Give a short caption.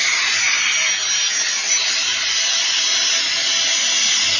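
Small electric air pump running steadily, blowing up an inflatable sleeping pad.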